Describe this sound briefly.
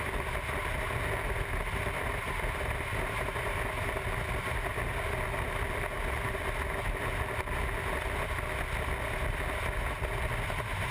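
Motorcycle cruising at a steady highway speed, heard from a camera mounted on the bike: an unbroken mix of engine noise and wind rushing past the microphone, with no change in speed.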